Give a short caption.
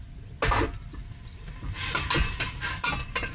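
Wooden spatula stirring and scraping in a stainless steel pot as pickled cabbage and seasoning fry in oil.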